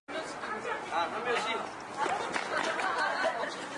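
Several people talking and chattering over one another, after a brief dropout to silence just after the start.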